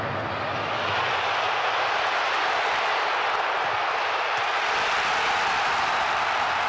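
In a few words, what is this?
crowd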